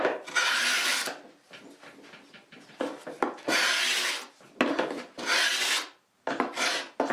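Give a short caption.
A hand paint scraper drawn over and over across a wooden cabinet, scraping off the old, brittle shellac finish.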